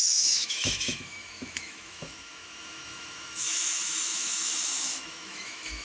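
Aerosol can of PB Blaster multi-purpose lubricant spraying in two bursts: a loud one about a second long at the start, then a steadier one of about a second and a half in the middle, with a few light knocks between.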